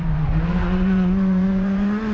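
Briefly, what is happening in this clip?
Ford Fiesta rally car's engine passing close on a gravel stage.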